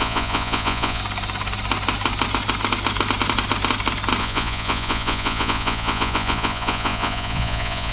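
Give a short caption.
A 3Shape TRIOS intraoral scanning system clicks rapidly and evenly over a steady low hum, the clicking that signals the scanner is capturing tooth surfaces as it moves along the arch.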